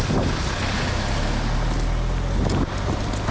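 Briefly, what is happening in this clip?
A car driving slowly past on the street, with wind rumbling on the microphone.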